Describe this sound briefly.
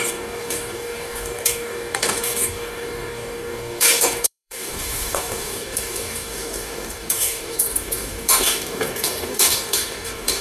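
Steel ladle stirring split moong dal in a stainless steel pot of boiling water, clinking and scraping against the pot's sides in irregular taps, over a steady hum.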